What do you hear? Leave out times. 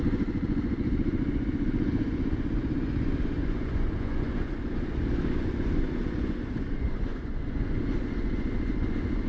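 Triumph SS 900 motorcycle engine running on the move, its note rising and falling with the throttle, over a heavy rumble of wind on the microphone.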